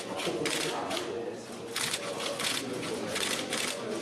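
Several camera shutters clicking rapidly in overlapping bursts. They thin out about a second in, then fire almost continuously from about two seconds in.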